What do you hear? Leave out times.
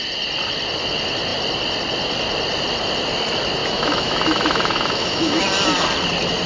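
Crickets chirping in a steady night chorus.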